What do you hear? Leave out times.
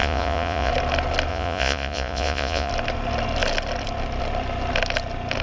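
Motorcycle ridden at a steady cruising speed, its engine a steady drone under heavy wind rumble and crackling on the onboard microphone.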